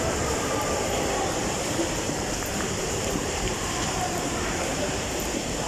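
Steady background din of a busy shopping-mall concourse: an even low noise with no distinct events, with faint voices in it.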